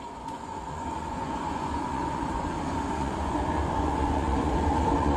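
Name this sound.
kitchen machinery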